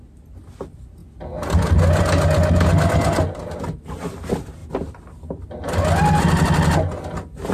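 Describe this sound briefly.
Domestic sewing machine top-stitching through layers of quilt cotton and waterproof canvas.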